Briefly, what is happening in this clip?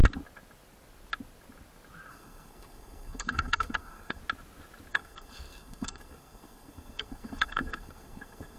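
Climbing gear and rope being handled: scattered sharp clicks and rustling scrapes.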